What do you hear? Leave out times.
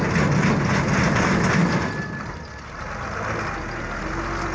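Heavy dump truck's engine running hard under load as it tries to pull out of soft mud, with crackling and clattering over it.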